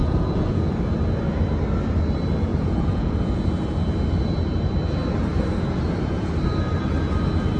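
Wind blowing across the phone's microphone on an open-air observation deck: a steady low rumbling noise with a few faint steady tones above it, changing abruptly near the end.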